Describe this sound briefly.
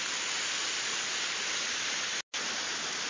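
Waterfall: water falling and rushing in a steady, even hiss.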